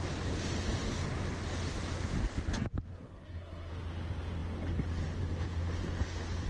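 Wind buffeting the microphone and water rushing past the hull of a boat under way, over a steady low drone from the boat's motor. A sharp knock comes about two and a half seconds in, and the rush drops away briefly before building back up.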